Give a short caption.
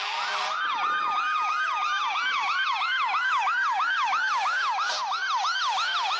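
Sirens of several fire engines sounding together: overlapping wails rising and falling.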